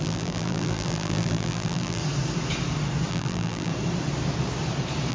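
Automatic sectional garage door closing: its drive motor runs with a steady low drone as the panels roll along the overhead track.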